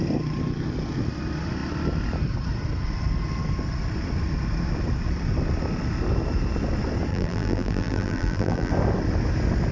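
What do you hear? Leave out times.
Motorcycle engine running while riding along a road, with wind buffeting the microphone; the engine pitch climbs slowly as it picks up speed.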